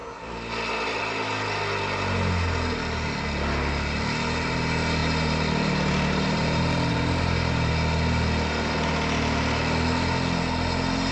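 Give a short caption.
Excavator-mounted MOVAX vibratory hammer driving a steel AZ14-770 sheet pile into sand, over the excavator's diesel engine.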